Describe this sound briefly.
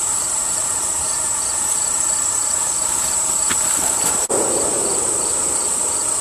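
Steady high-pitched chorus of crickets.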